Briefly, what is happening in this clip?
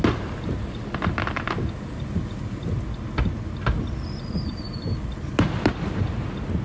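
Aerial fireworks shells bursting.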